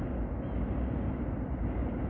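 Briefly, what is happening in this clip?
Steady low rumble of distant city traffic carried across the river, an even outdoor hum with no single event standing out.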